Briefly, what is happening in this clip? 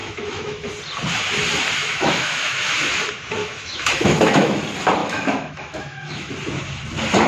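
A large cardboard refrigerator carton scraping and rustling as it is slid up off the fridge.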